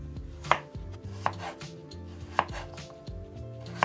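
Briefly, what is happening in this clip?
Kitchen knife slicing through peeled raw potatoes.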